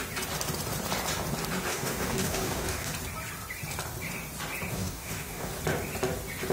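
Young Japanese quail giving a few faint, short, soft calls, most of them in the middle, over small ticks and rustling as they move and peck in the straw bedding.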